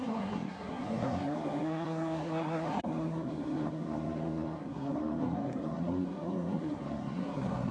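Small engine running hard, its pitch dipping and climbing again several times as the throttle is eased off and opened up.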